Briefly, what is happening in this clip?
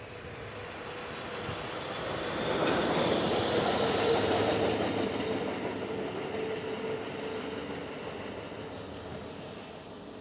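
Diesel locomotive passing close by on the rails.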